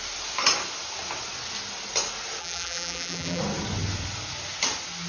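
Ground onion, tomato, garlic and chili paste sizzling in hot mustard oil in a steel kadhai, stirred with a metal slotted spatula that knocks sharply against the pan three times.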